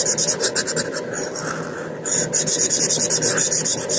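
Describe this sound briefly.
Felt-tip marker scribbling rapidly back and forth on a paper card, colouring in, faint. It comes in four spells of quick strokes separated by short pauses.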